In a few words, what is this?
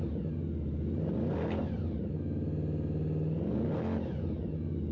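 motorcycle engine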